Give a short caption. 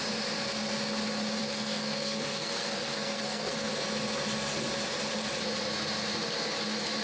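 3D printer running while printing, a steady mechanical hum.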